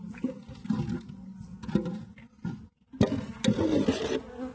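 Honeybees buzzing with a steady low hum from a weakened colony whose bees are dying on the hive floor. A few sharp knocks and scrapes sound over the hum, and the sound drops out briefly about three seconds in.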